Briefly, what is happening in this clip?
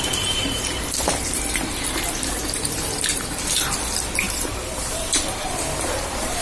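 Fingers mashing and mixing rice with dal on a steel plate, making soft wet squelches and scattered sharp clicks, with the wet mouth sounds of eating by hand.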